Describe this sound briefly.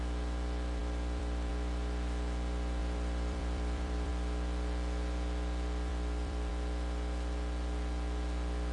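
Steady low electrical mains hum with a ladder of higher overtones, under constant hiss: line noise on the audio track of a silent home-movie transfer, with no other sound.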